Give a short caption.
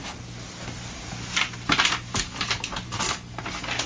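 A paper sign being pulled off the wall and handled.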